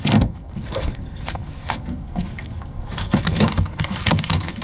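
Irregular knocks and scuffs of a flathead being held down and handled on a plastic measuring mat on a boat's carpeted deck, over a low steady rumble.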